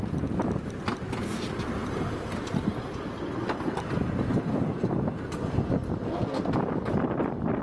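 Narrow-gauge electric tram running along the track, its wheels and body rattling with frequent clicks and knocks over the rails, with wind buffeting the microphone.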